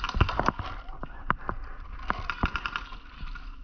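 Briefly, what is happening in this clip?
Paintball markers firing: scattered single shots and short strings.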